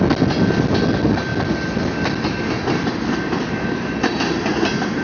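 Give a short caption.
BNSF freight train of covered hopper cars rolling past, a continuous rumble and clatter of wheels on rails.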